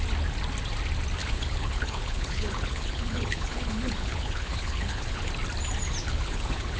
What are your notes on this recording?
kleine talidylle - plätschern der itter - vogel zwitschern - im hintergrund verkehr und flugzeuge, fussgänger gehen über holzbrücke, - soundmap nrw, project: social ambiences/ listen to the people - in & outdoor nearfield recordings